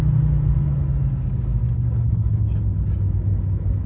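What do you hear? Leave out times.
Fiat Stilo Abarth's 2.4-litre 20-valve five-cylinder engine driven on track.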